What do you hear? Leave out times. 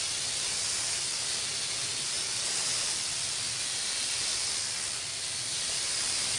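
WLtoys V929 mini quadcopter's small electric motors and propellers whirring as a steady high hiss, dipping and swelling briefly a few times as it manoeuvres.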